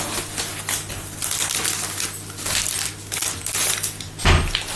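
Paper crinkling and rustling in quick irregular bursts, as when a wrapped present is being opened, with one louder thump about four and a half seconds in.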